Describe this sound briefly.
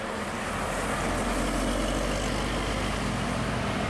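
Tour coach's diesel engine running.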